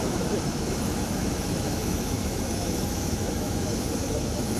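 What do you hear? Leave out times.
Jet aircraft engine noise on an airport apron: a steady, continuous rush with a faint high whine held throughout.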